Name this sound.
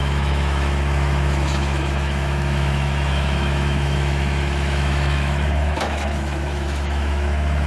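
excavator engine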